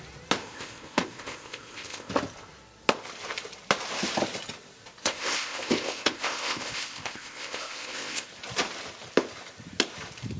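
Hammer blows smashing a plaster-and-cardboard model building into rubble: a dozen or so sharp, irregular strikes, about one a second, with pieces crumbling and rattling onto the concrete floor between them.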